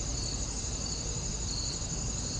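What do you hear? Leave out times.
Insects chirping in a steady chorus.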